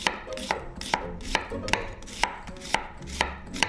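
Kitchen knife slicing half an onion on a wooden cutting board: quick, even chops, about four to five a second.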